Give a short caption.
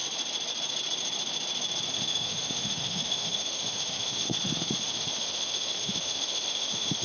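Coal-fired Roundhouse Fowler live-steam model locomotive sitting in steam with its bypass valve open: a steady high whine over a hiss, with light irregular knocks and rattles.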